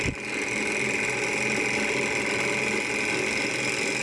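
SunnyTech SC02 hot-air Stirling engine running steadily on its alcohol lamp, with the continuous whirr of its moving pistons, flywheel and spinning fan.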